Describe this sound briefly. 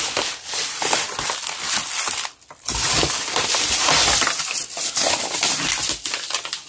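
Paper crinkling and rustling as a yellow padded kraft mailer is handled and a tissue-paper bundle is slid out of it.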